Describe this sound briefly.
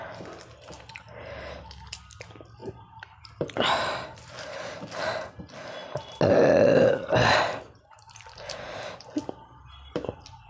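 Close-miked eating: wet chewing and mouth sounds, mixed with fingers squishing soft starchy rice in a steel plate, in many short irregular bursts.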